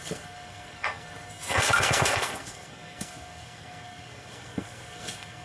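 Cast iron Briggs & Stratton single-cylinder engine on a Planet Jr. Model B walk-behind tractor being pull-started with a rope wound on the flywheel pulley. About one and a half seconds in, one pull cranks it over in a quick run of chuffs lasting under a second, and it does not keep running. This is a first start attempt after the carburetor and points were cleaned.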